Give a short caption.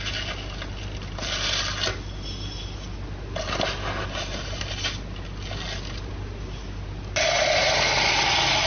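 Water poured into a glass bowl to make up a sodium percarbonate soak.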